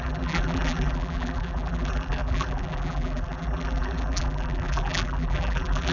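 A 1946 Ford truck on a 2000 Mercury Mountaineer chassis driving slowly, heard from inside the cab: a steady low engine and road rumble with scattered light clicks and rattles.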